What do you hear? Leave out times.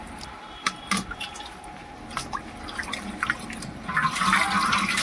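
A cotton cloth being pushed, squished and soaked by hand in water inside a stainless-steel pot, with small splashes and drips.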